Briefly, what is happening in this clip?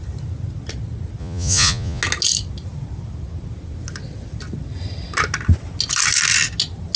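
Lego City 60118 garbage truck toy being handled: short plastic clicks and clatters as its front-loader arms lift the dumpster over the cab.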